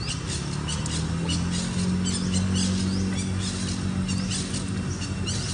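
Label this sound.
engine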